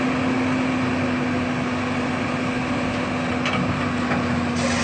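Excavator diesel engine running steadily, a constant droning hum heard close up, with a short hiss near the end.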